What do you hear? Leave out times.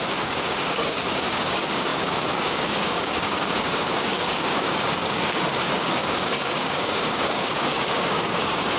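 Steady rain falling, an even wash of drops that holds the same level throughout without let-up.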